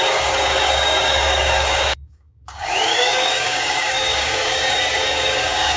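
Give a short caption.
A 1000W hot-air brush dryer blowing steadily, its small motor running with a high whine over the rush of air.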